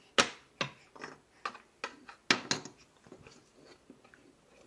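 Wooden toy train pieces clacking against the wooden track and play table as they are handled: a string of sharp knocks, the loudest in the first three seconds, then lighter taps.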